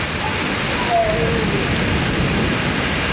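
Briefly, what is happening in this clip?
Rain pouring down steadily in an even, dense hiss.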